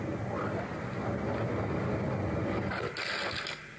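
Steady rushing wind noise picked up by a small amateur rocket's onboard camera as the rocket comes down under its parachute. About three seconds in there is a short, louder burst of noise, and then it drops away.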